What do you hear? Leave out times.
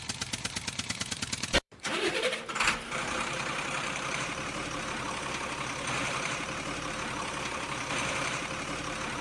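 Vehicle engine sounds laid over toy trucks and a toy tractor.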